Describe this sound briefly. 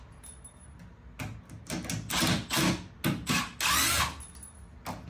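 Cordless power driver backing screws out of a wooden shipping crate, running in about six short bursts with the motor whine gliding in pitch.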